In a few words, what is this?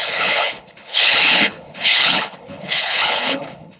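foam rubbing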